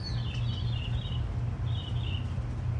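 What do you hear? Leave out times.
Male house finch singing: long runs of quick, high warbling notes and rising slurs, with short pauses between phrases, over a steady low hum.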